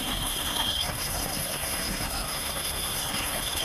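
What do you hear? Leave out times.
Night insects calling.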